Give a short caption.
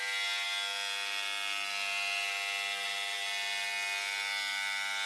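Stone edge-grinding machine's electric motor and water-cooled cup grinding wheel running against the edge of a stone slab.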